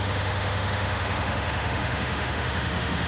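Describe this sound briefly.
Diesel engines of double-headed CC 205 diesel-electric locomotives running at low throttle as the loaded coal train creeps forward, a steady low drone.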